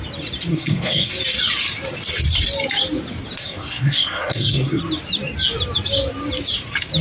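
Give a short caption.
Dry twigs rustling and cracking as they are handled for kindling, with sharp snaps scattered through, and small birds chirping in the background.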